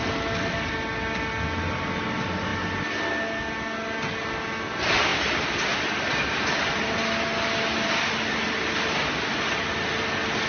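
Open-end horizontal hydraulic cardboard baler and its feed conveyor running: a steady machine hum with several steady tones, joined about four and a half seconds in by a louder rushing hiss that carries on.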